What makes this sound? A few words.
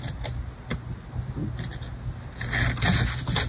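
paper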